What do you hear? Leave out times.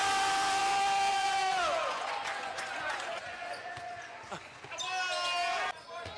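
Basketball game in a large gym: a ball bouncing on the hardwood floor and scattered voices echoing in the hall.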